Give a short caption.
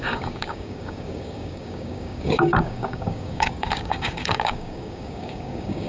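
Handling noises as a plastic water bottle and a target board are moved and set down on a concrete floor: irregular clicks, knocks and scrapes.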